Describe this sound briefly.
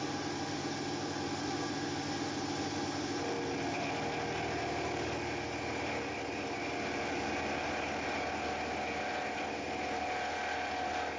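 Clarke mill drill running at 2100 RPM, its two-flute end mill cutting a slot in aluminium: a steady machine sound of motor, spindle and cut.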